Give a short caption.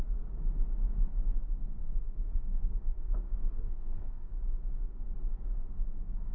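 Steady low rumble of road and engine noise inside a moving taxi's cabin.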